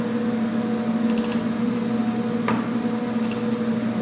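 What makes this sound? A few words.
mouse click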